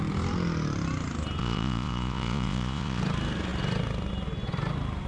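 Busy market street noise: motorbike engines running among a crowd's chatter, with a short high tone sounding twice.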